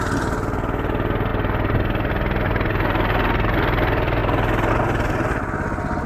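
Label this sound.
dirt bike engine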